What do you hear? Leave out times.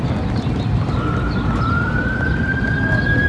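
Emergency vehicle siren wailing.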